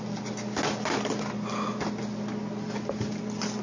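Household objects being handled and set down: two sharp knocks about a second in, then a few lighter taps and rustles, over a steady low hum.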